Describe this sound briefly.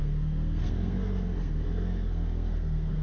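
A 2014 Honda Rancher 420 ATV's single-cylinder four-stroke engine running while the quad is ridden. The engine note rises and falls, with several steps and glides in pitch as the throttle and speed change.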